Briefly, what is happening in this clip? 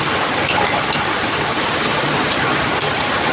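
A person eating a chicken leg piece by hand and chewing, heard as scattered small clicks and mouth smacks over a steady background hiss.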